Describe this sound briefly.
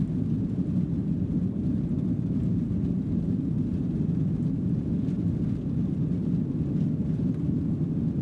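Cabin noise of a Boeing 737-800 taking off, heard from a rear seat: its CFM56-7B turbofans at takeoff thrust make a loud, steady low rumble through the takeoff roll and into the climb.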